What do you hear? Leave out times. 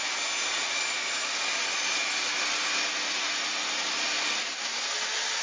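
Corded electric hand drill with a flat wood bit boring into a wooden plank. The motor gives a steady high whine over the noise of the bit cutting.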